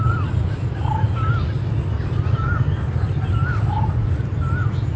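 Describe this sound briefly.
Birds chirping in the background.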